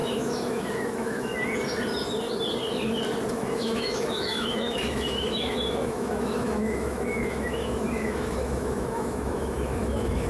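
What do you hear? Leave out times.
Steady hum of a honeybee colony buzzing over an open hive whose frames are lifted out.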